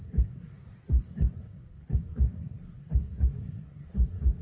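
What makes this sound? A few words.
heartbeat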